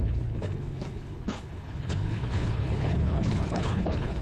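Toyota 4Runner's V6 engine pulling under load as the truck crawls up a rocky dirt climb in four-wheel drive, swelling about three seconds in. Scattered sharp knocks and clatter come from rocks and dirt under the tyres.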